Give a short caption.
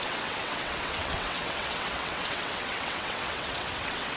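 Steady rain falling, a constant hiss.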